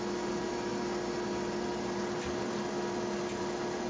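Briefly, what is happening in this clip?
Abrasive blast cabinet running: a steady hiss of air and grit under a constant machine hum.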